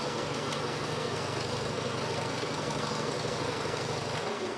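1979 Farmall 140's four-cylinder gasoline engine running steadily at idle, then shut off about four and a half seconds in and running down to a stop.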